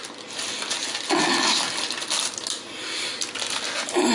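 A woman's two short hummed vocal sounds, the second falling in pitch near the end, with a few light clicks and crinkles as fortune-cookie wrappers are handled.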